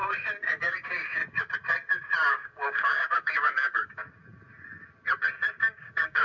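A voice talking over a police car's radio, thin and tinny, with a short pause about three and a half seconds in.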